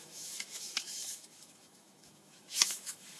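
Trading cards being handled and flipped through: a few faint, separate card flicks and rustles, the loudest shortly before the end.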